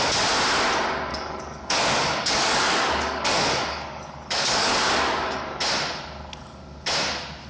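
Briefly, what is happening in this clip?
Gunshots at an indoor shooting range.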